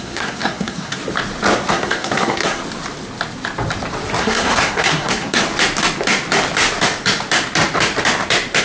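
Wooden-rimmed hand sieve being shaken to sift wheat flour for bread dough: a rhythmic rattling and tapping, irregular at first, settling about halfway through into a steady beat of about three or four strokes a second.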